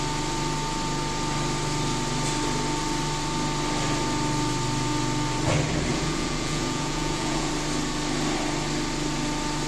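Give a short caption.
Hydraulic power unit of an injection die-casting machine running with a steady hum and a constant whine.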